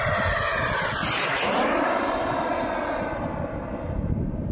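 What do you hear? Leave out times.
Behotec 180 turbine of a SebArt Avanti S model jet whining in a fast pass.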